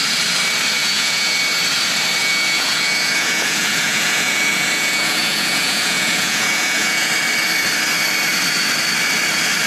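Wet/dry shop vacuum running loudly and steadily, its nozzle drawn over a rubber car floor mat: a constant suction rush with a high, steady motor whine.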